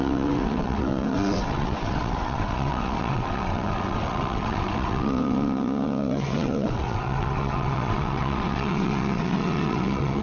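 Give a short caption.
Motorcycle engine running under way.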